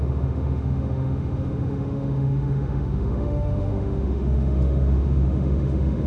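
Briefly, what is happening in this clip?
Passenger train running, heard from inside the carriage: a steady low rumble with a whine of several tones.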